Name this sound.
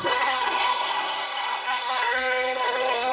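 train horn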